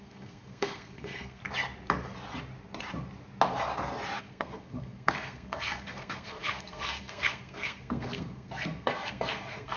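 Wooden spatula stirring and scraping cooking cream into a thick flour-and-onion base in a nonstick pan, in irregular strokes with sharp knocks against the pan. A steady low hum runs underneath.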